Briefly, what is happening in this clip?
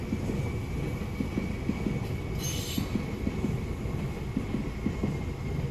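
Yellow Seibu Railway electric commuter train passing close by: a steady rumble and rattle of wheels on the rails.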